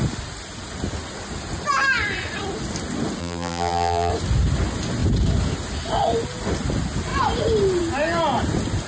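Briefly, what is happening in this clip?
Storm wind and driving rain: a steady hiss of rain with irregular gusts hitting the microphone.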